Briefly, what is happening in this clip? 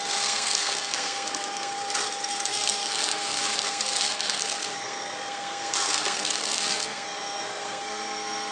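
Stick vacuum running steadily with a high whine, its floor head pushed over carpet covered in glitter, beads and grit.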